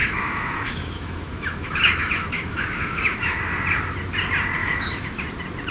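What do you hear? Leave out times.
A flock of crows cawing over and over, harsh calls overlapping one another.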